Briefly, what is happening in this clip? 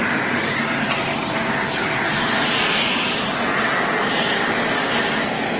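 A new Philips bagless canister vacuum cleaner running steadily on its first try-out. Its rushing sound swells and shifts in tone as the floor nozzle is moved about.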